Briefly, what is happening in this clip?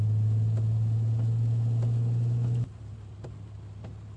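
Car interior noise while driving in heavy rain.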